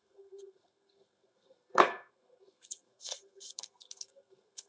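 Handling of a cardboard phone box: one sharp thump about two seconds in, then a run of light clicks and scrapes as the phone is lifted out of its cardboard tray.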